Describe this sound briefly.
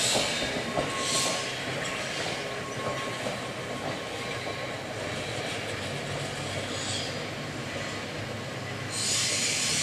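Manx Electric Railway electric tram car and trailer running along the track: the hum of the motors and the rumble and clatter of steel wheels on rail build as it approaches and are loudest as it passes close.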